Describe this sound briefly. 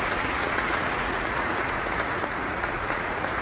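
Audience applauding, many hands clapping together.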